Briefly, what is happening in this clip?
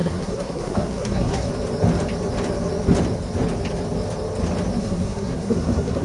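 Ride-on electric mini train running on its track, heard from its cab: a motor whine that rises and falls slowly with speed, with scattered clicks from the wheels on the rails.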